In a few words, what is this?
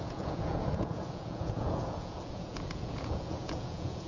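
thunder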